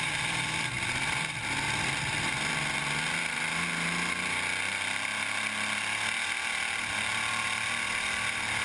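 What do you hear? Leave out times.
Supercharged alcohol-burning engine of a flat-bottom K drag boat running steadily under way.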